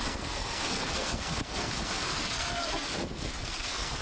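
Whitewater rushing and splashing around a kayak as it runs a rapid, with wind buffeting the microphone.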